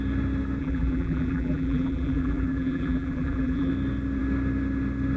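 Fire engine's engine running steadily, a constant low hum with a faint high whine over it.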